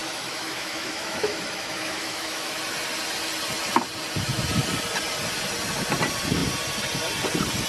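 Steam launch's boiler and engine hissing steadily while under way, with a sharp click about halfway through and irregular low thumps after it.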